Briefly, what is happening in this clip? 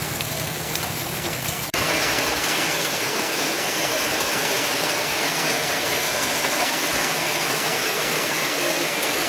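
Heavy rain pouring down, a steady hiss, heard from an open-sided vehicle on a wet road.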